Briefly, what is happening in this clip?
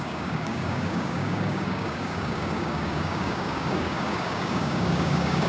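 Street traffic.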